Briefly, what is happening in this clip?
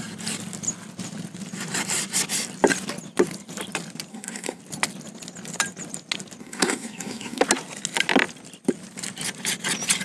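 Meat cleaver chopping raw turkey pieces on a wooden log: irregular knocks as the blade cuts through the meat into the wood.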